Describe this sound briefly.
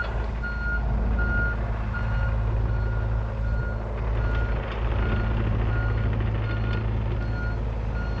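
John Deere 35G mini excavator's diesel engine running steadily.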